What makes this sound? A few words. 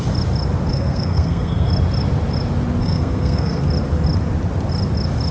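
cricket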